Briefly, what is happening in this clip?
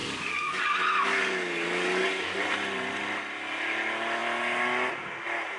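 A BMW E30 with a swapped-in E36 2.5-litre 24-valve straight-six engine revving hard, its pitch climbing and dropping several times, while its tyres squeal as the car slides.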